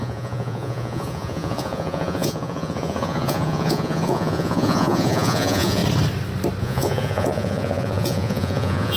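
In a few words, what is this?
cleaver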